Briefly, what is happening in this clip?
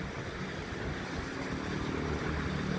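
Heavy typhoon rain and strong wind: a steady hiss, with traffic passing on the wet road.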